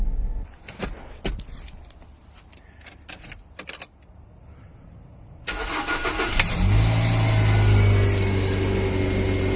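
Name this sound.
car engine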